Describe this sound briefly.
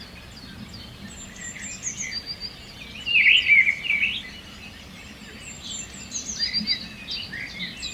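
Wild birds singing.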